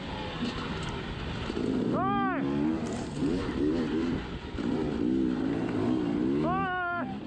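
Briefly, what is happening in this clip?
Two-stroke enduro motorcycle engine, heard from onboard, revving hard with the throttle constantly opening and closing as the bike is ridden over rough ground.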